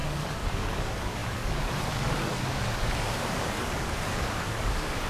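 Small ocean waves washing up onto a sandy beach: a steady rushing surf that swells in the second half, over a low rumble.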